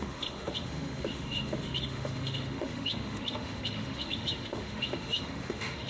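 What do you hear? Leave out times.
A brood of week-old White Leghorn chicks peeping.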